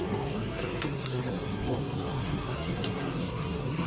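A steady low background rumble, with two sharp clicks about two seconds apart as a small spinning fishing reel is handled.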